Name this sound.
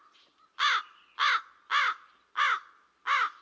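bird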